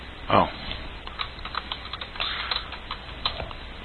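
Computer keyboard typing: an irregular run of quick keystrokes over a few seconds, picked up by a nearby desk microphone.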